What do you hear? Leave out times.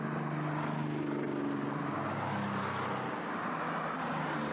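Sports cars driving past one after another, engines running steadily.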